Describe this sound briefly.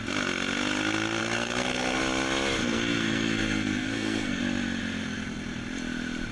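YX single-cylinder four-stroke pit bike engine under way, revving up and easing off again and again, its pitch rising with each pull of the throttle and falling as it backs off.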